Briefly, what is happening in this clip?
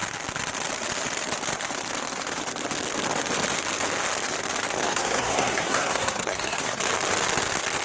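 Long strings of firecrackers going off in a continuous, dense crackle of rapid bangs.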